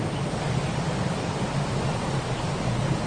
The sound of water, Bird calls, Bird and Stream, Chicken calls
Zoom H2n MS+XY